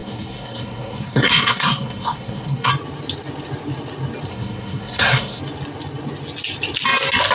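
Wooden spatulas knocking and scraping against a stainless steel wok of frying shredded potato, then a sharp clink about four and a half seconds in as a plate meets the wok. For the last two seconds a loud sizzle of frying, which cuts off suddenly.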